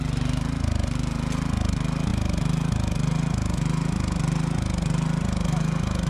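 Single-cylinder petrol engine of a walk-behind mini power tiller, running steadily. Its note dips and recovers in a rhythmic pulse about twice a second as the tiller works the soil.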